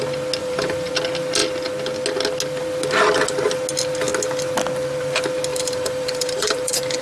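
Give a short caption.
Painted metal parts of a vintage balance scale being handled and fitted together: scattered light clicks, clinks and taps, with a few sharper metal knocks spread through, over a faint steady hum.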